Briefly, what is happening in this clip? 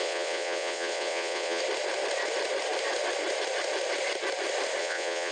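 P-SB11 spirit box sweeping through radio frequencies, putting out a steady hiss of static chopped up rapidly and evenly by the fast sweep.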